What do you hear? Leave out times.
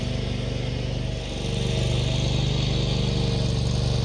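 Engine of a Toro 30-inch stand-on core aerator running steadily as the machine is driven across a lawn.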